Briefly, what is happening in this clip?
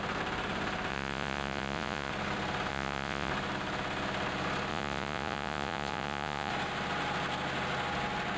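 Rice-husk hammer mill (husk grinder) running steadily, driven by its small stationary engine, as husk feeds down from the hopper.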